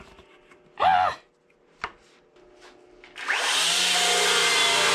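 Electric chainsaw cutting through a branch, coming in at full speed about three seconds in with no idle before it and running steadily for about two and a half seconds. Before it come a few knocks from handling wood.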